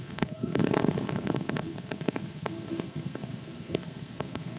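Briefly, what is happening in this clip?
Dropped-out recording audio: the voice is almost gone, leaving only faint traces under scattered sharp clicks.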